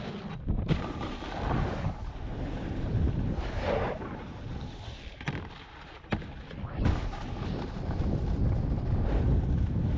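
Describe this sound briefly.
Wind buffeting the microphone of a body-mounted action camera during a fast downhill ride on snow, mixed with the hiss of sliding over packed snow. It drops out briefly a few times, with a couple of sharp knocks.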